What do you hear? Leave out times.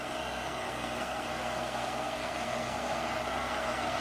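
Case IH CVX175 tractor's engine running steadily under load as it pulls a six-furrow Kuhn plough, slowly growing a little louder.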